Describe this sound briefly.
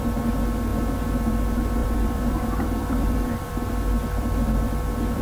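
Steady electrical hum, a few fixed tones over a low rumble, that does not change: background noise picked up by the recording microphone.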